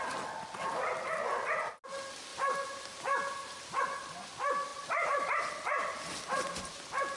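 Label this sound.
dog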